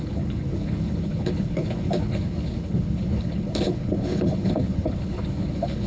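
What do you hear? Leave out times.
Small open fishing boat on the water: a steady low wash of wind and water around the hull, with scattered light knocks and clicks.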